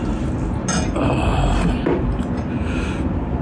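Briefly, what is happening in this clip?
A metal spoon clinks against a glass bowl and a steel plate as dal is ladled onto rice.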